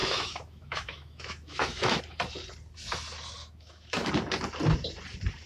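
Bedding and clothing rustling with light knocks as someone climbs about on a wooden bunk bed, in irregular bursts, with a heavy thud near the end.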